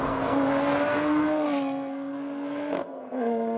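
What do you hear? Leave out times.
Lotus Exige sports car accelerating hard up the road, its engine note held high and dropping back at each gear change.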